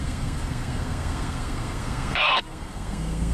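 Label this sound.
engine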